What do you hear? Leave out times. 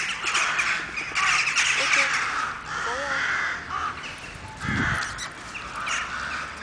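Many birds calling at once, a dense, unbroken chorus of short calls.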